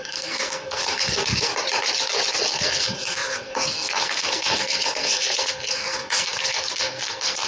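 A spoon stirring and scraping in a stainless steel bowl: fast, continuous scrapes and clinks against the metal as cocoa powder and powdered sugar are mixed into warm milk cream to a thick chocolate paste.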